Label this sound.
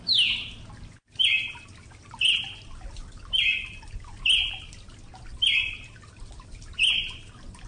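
tanager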